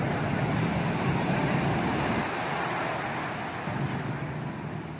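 Heavy ocean surf breaking and churning white over rocks, a dense steady rush of water with a low hum underneath. It grows gradually quieter from about three seconds in.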